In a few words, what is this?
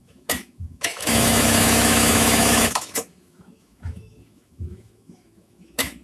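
sewing machine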